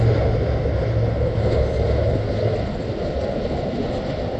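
Airbus A350 airliner on landing approach, its Rolls-Royce Trent XWB jet engines a steady low rumble that eases slightly toward the end.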